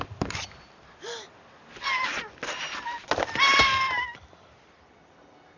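Injured baby dragon crying: two high, wavering squeals, the second louder and longer, about 1.5 and 3.5 seconds in. A couple of thuds come just before them, near the start.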